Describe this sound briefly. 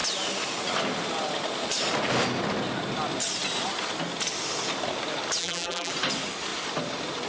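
Drop-type case packer and conveyor for 5-litre plastic jugs running, with steady loud machine noise.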